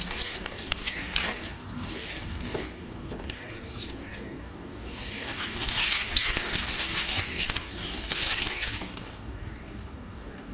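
Irregular crackling and rustling noise with scattered sharp clicks, loudest from about five to nine seconds in, then dropping back.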